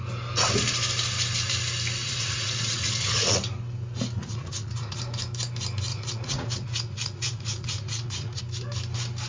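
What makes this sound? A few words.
water tap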